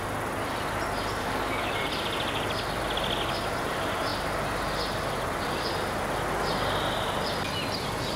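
Short high chirps repeated many times, some run together into quick trills, over a steady hiss of distant city noise.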